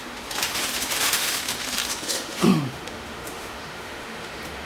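A plastic packet crinkling and crackling as it is crumpled in the hand for about two seconds. It is followed near the middle by a brief low vocal sound that falls in pitch.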